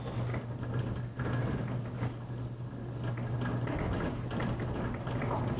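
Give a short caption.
Writing on a classroom board: scattered light taps and scrapes.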